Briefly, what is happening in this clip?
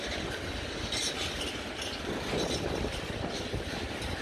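Freight train of tank wagons rolling past: a steady rumble of wagon wheels on the rails.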